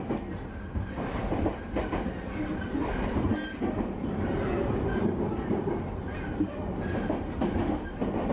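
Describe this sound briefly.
Interior running noise of a JR East E217 series electric multiple unit motor car with Mitsubishi IGBT-VVVF drive, moving at speed: a steady rumble of wheels and bogies, with the wheels clacking over rail joints.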